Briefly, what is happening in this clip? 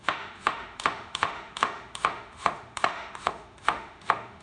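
Cleaver-style knife slicing garlic cloves on a plastic cutting board.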